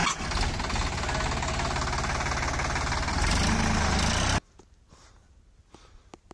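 Sonalika DI-745 III tractor's three-cylinder diesel engine working hard under load, pulling a trailer of sand through loose sand. It grows louder about three and a half seconds in, then cuts off suddenly, leaving only a few faint clicks.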